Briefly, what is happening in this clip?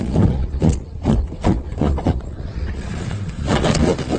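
Long, decorated acrylic nails scratching rapidly over fabric in many quick, dense strokes.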